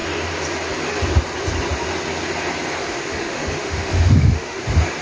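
Steady whir of a running fan, with a few dull low thumps: one short one about one and a half seconds in, and a longer, louder one followed by a short one near the end.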